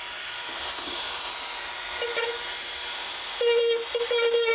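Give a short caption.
Dremel rotary tool grinding on the Jeep's steel body, taking the sharp edges off freshly cut-down studs.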